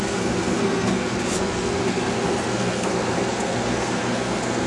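Zenith tube-type AM radio on test, its speaker giving out steady static with a low hum and no station audio.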